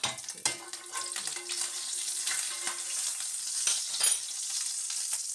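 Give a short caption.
Cumin seeds sizzling in hot oil in a non-stick frying pan.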